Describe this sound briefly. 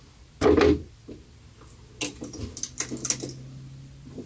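Metallic clacks and knocks of a brass-framed lever-action rifle being handled after a shot.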